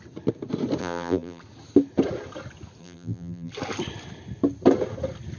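Irregular knocks and clatters of gear being handled inside a small wooden boat as fishing line is worked by hand.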